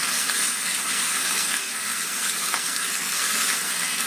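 Hot oil sizzling steadily in a small tempering pan with mustard seeds, curry leaves and red chillies frying in it.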